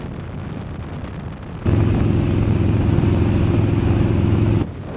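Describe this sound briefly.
Harley-Davidson motorcycle engine running steadily at highway cruising speed, with wind rushing past.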